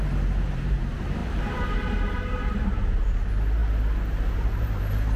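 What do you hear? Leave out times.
City street traffic: cars driving past on the road alongside, a steady low rumble.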